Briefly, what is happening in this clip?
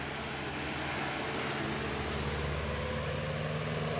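Heavy vehicle traffic on a wet road: the diesel engine of a Hino RK8 R260 coach pulling uphill.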